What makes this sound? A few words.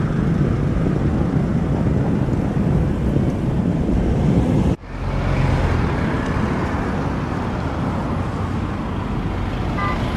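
road traffic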